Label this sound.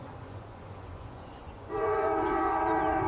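train horn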